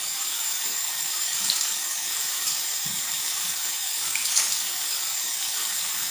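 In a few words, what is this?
water tap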